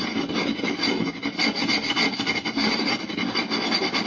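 Fingers rapidly scratching and rubbing across the surface of a round wooden plate, a dense run of fine strokes.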